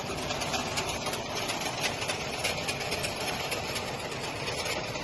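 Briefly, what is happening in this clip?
Lubricant-oil filling line and its chain conveyor running with a steady mechanical hum, carrying plastic jerrycans.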